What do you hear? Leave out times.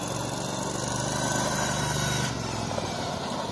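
Modified 1980 Murray GT16 lawn tractor's engine being revved up and down as it is driven hard, with louder surges several times. Its tyres are scattering gravel.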